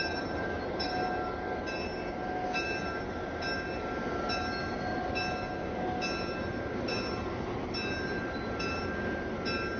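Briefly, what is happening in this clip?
Vintage EMD diesel locomotives idling, a steady engine drone with a high whine over it.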